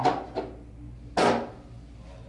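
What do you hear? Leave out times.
Hard plastic knocks and clatter as an aquarium LED light bar is set onto and fitted into a plastic tank lid.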